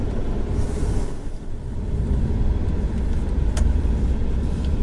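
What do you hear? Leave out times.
An RV's engine and road noise heard from inside the cab while it drives: a steady low rumble.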